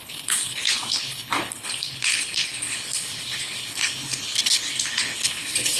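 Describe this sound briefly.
Breaded spaghetti fingers frying in a pan of hot oil: a steady sizzle broken by frequent sharp pops and clicks from the spitting oil and the metal tongs.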